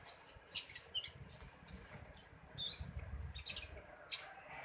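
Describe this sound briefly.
Caged konin ijoan, a small songbird, giving a fast run of short, high chirps and tweets.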